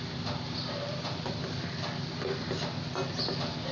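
Wooden spatula stirring and scraping ground beef in a stainless steel pot, with light scrapes throughout and two louder knocks of the spatula against the pot about two and a half and three seconds in, over a low steady hum.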